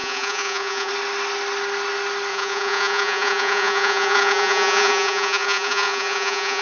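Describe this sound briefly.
Band saw running and cutting a curve through a wooden board: a steady motor hum with the hiss of the blade in the wood.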